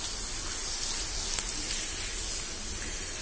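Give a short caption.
Homemade potato papad deep-frying in hot oil in a kadhai: a steady sizzle with scattered faint crackles.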